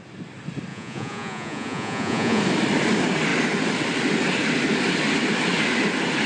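A passenger train, a white Trenitalia trainset, running past along the platform. The noise of its wheels and cars swells about one and a half seconds in and then stays loud and steady.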